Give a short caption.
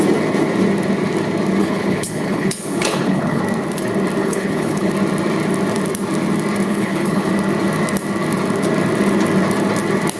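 Electric air blower on a coal forge running steadily, fanning the fire.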